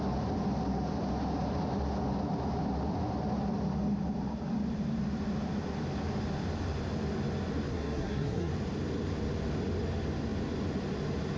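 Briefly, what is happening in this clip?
The EA-18G Growler's twin General Electric F414 turbofan engines running steadily at high power, heard from inside the cockpit while the jet waits on the catapult.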